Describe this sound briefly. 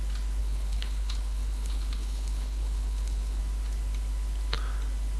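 Scattered faint computer mouse clicks.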